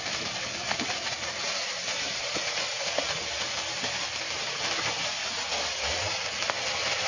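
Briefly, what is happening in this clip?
Bean sprouts, chives and pork belly sizzling in hot oil in an electric frying pan, a steady frying hiss with a few faint ticks.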